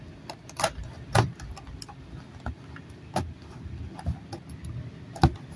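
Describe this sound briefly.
Irregular sharp clicks and crackles of a clear plastic blister pack on a card backing being handled and pressed by fingers, with a handful of louder snaps spread through.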